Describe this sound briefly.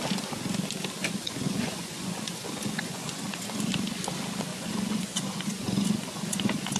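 Tonkinese mother cat purring softly and steadily while her newborn kittens nurse, with faint, scattered small clicks throughout.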